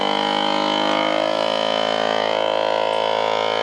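FoodSaver vacuum sealer's pump motor running with a steady hum as it draws the air out of a plastic bag around a steak, its tone shifting a little about two seconds in.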